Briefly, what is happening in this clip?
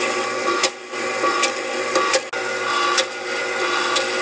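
Jeweller's rolling mill running.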